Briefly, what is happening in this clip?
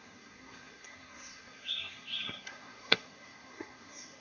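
Birds chirping in short, high calls with a few faint falling whistles.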